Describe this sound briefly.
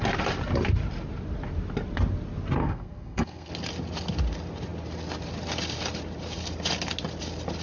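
Plastic wrap and plastic bags crinkling and rustling in repeated bursts as cut crumble bars are wrapped and bagged.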